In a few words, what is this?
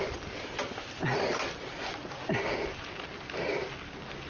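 breathing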